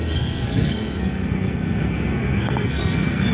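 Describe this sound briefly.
Outdoor traffic ambience: a steady low rumble of vehicle engines.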